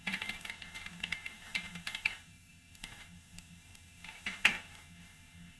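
Typing on a computer keyboard to enter a username and password: a quick run of keystrokes for about two seconds, then a few separate clicks.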